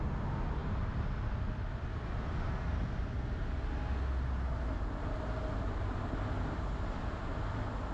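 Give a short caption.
Car driving on a city road: steady engine and tyre rumble.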